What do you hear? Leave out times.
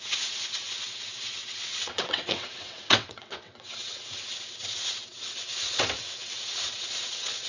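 Plastic produce bags and containers crinkling and rustling as vegetables are handled in the fridge's vegetable drawer.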